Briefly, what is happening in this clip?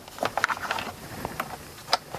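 RAM Promaster's hard plastic headliner shelf being worked up into place overhead: irregular clicks, knocks and rustling as the plastic is handled and pushed over the lip of its metal bracket.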